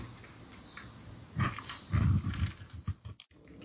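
Soft, scattered scraping of a utility-knife blade and gloved hands on a bar of soap, with a couple of light shaving strokes in the middle and a brief near-silent pause near the end.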